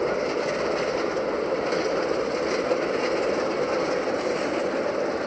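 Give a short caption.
Romanian 060-DA (LDE2100) diesel-electric locomotive running steadily as it approaches.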